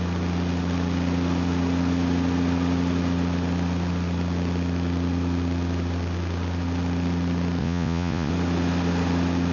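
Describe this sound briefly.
Seaplane's turboprop engine and propeller running steadily in flight, heard from inside the cabin: a constant low hum with a fainter hiss above it.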